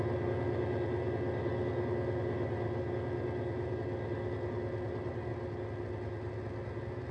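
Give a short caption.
Sound-equipped Dapol Class 68 model locomotive playing a Coastal DCC sound file of a Class 68 diesel engine through an EM2 speaker, a deep, bass-heavy engine sound.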